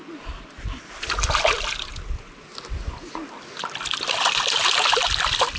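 Hooked wild brown trout splashing at the water's surface as it is played close to the bank: a brief flurry of splashes about a second in, then busier, continuous splashing from about four seconds on. Low thumps of wind on the microphone underneath.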